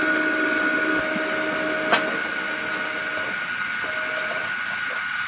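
Stepper motors of an FLSun Super Racer delta 3D printer whining faintly as they drive the print head during its auto bed leveling routine, for about three and a half seconds and again briefly later, over a faint steady high hum. A single sharp click comes about one and a half seconds in.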